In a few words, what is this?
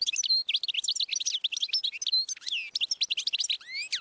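goldfinch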